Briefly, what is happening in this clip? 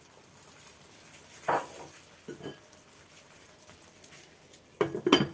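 An egg-and-tomato omelette frying quietly in a pan with a faint sizzle. A few sharp clinks and knocks of dishes and a glass pan lid.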